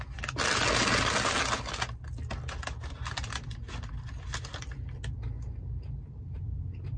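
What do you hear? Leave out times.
A person chewing fried cheese curds and handling their paper bag, with about five loud rustling, crunching bursts.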